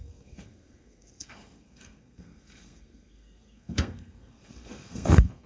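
Two knocks about a second and a half apart, the second louder, among faint small clicks and handling noises.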